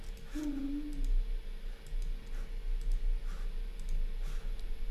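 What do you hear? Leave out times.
Scattered light clicks of a computer mouse and keyboard over a steady low hum.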